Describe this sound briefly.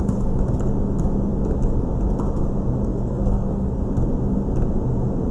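Computer keyboard keys clicking in short, irregular keystrokes of typing, over a low steady hum.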